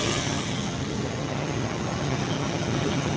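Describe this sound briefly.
A motor vehicle's engine passing close by.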